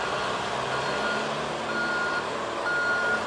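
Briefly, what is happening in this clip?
Komatsu PC200 hydraulic excavator's diesel engine running under load as it is driven onto a lowboy trailer, its pitch dipping and recovering several times.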